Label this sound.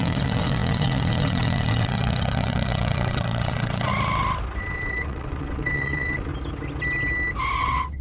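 toy tractor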